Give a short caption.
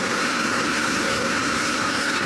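Utensils knocking and clicking against a pot as steamed kabocha squash is tipped in and mashed.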